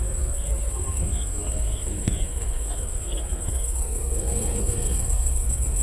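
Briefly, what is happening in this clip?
Steady, high-pitched buzzing of insects.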